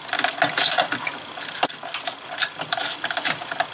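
Hands handling wires and small plastic terminal connectors on a control board: irregular light clicks and rustles, with one sharper click about two seconds in.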